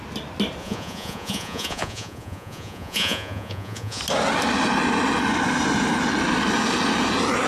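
Chunks of mesquite lump charcoal clinking and knocking as they are set in the grill, in scattered clicks. About three and a half seconds in, a sharp click is followed by a sudden steady engine drone whose tones rise slightly near the end.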